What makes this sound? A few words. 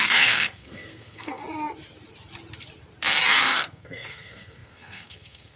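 screen mesh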